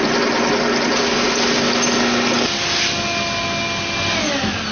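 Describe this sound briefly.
Benchtop drill press drilling 8 mm through-holes in a cast aluminium spindle mount: a couple of clicks.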